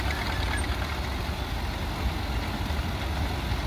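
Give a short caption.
Engines of antique crawler tractors running as the machines drive past one after another, a steady low rumble.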